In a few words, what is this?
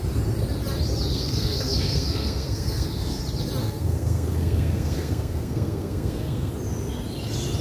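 bird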